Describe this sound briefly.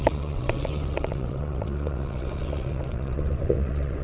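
Steady low drone of road traffic crossing the highway bridge.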